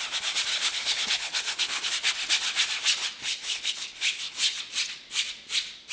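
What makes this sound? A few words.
paintbrush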